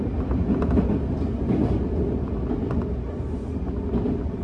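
Commuter train running at speed, heard from inside the passenger car: a steady rumble of wheels on rail with occasional faint clicks from the wheels.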